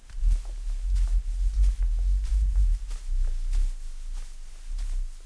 Footsteps on grass medium pace daytime outdoors
OWI, grass, outdoors, slow, place, lawn